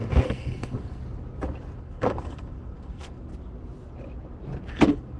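Several short, scattered clicks and knocks of parts being handled during a filter change, over a low steady hum.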